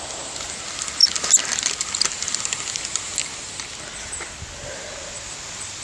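Handling noise: a scatter of small, sharp clicks and ticks as the phone and fishing rod are moved, two of them louder about a second in.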